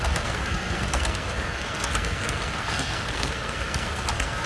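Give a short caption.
H0-scale Märklin model train running on the layout: a steady low rumble and whir with many light, irregular clicks throughout.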